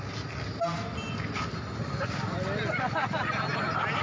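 Street traffic: engines of a passing bus and motorcycles running, with a short vehicle horn toot about a second in.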